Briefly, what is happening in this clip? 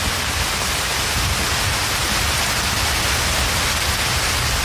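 A rushing, rain-like hiss of water with a deep rumble beneath it, swelling slowly from faint to loud.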